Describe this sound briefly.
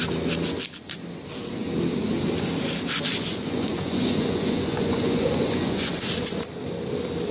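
Kitchen handling sounds: a small paring knife scraping and cutting as a vegetable is peeled by hand, with scattered sharp clicks of knife and utensils against the counter.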